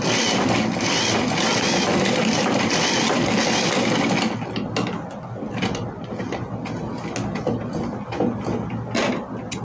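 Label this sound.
sewing machine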